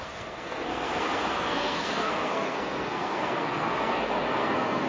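Boeing 737-500's CFM56-3 turbofan engines running: a steady jet rush with a faint whine shifting in pitch. It grows louder about a second in and stays loud.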